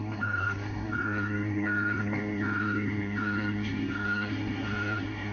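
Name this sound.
excavator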